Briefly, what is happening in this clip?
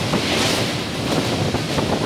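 Express train running over a steel girder bridge, heard from aboard: a continuous rumble and clatter of the wheels on the rails with wind rush.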